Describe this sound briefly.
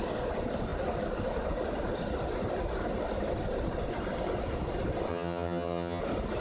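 Flash-flood debris flow of muddy water and rocks rushing across the highway, a loud, steady churning rumble heard from inside a vehicle's cabin.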